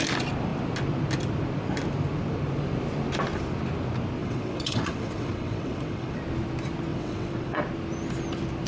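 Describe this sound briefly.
Scattered clicks and light knocks from small plastic and metal parts of a Dell Inspiron 1525 laptop being handled and pried during disassembly, about half a dozen over the stretch.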